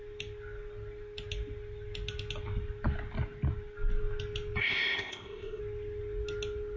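Scattered computer mouse clicks, some single and some in quick runs, over a faint steady hum.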